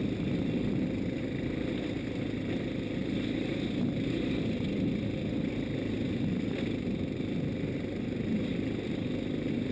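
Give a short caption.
Steady, loud riding noise from a bike on a rutted dirt track: wind rumbling on the microphone together with the machine running and jolting over the ruts.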